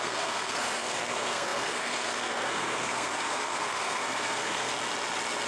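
Farm tractor's engine running hard under load, steady and loud, as it pulls a weight-transfer sled in a tractor pull.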